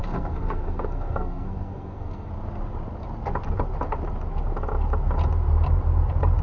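Off-road vehicle driving along a rutted mud track: a low rumble that grows louder about five seconds in, with scattered knocks and clicks over the bumps.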